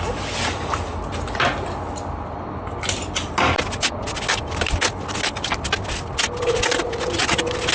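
Hands handling a plastic-wrapped cardboard box: white adhesive tape is stuck and pressed along the box's edges and the stretch film crinkles under the palms. It is quiet at first, then from a few seconds in there is a run of sharp crackles, roughly two a second.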